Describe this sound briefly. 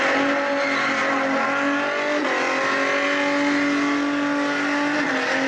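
Holden Commodore ute's engine held at high, steady revs during a burnout, with the spinning rear tyres squealing underneath. The revs shift slightly a couple of times but stay up without a break.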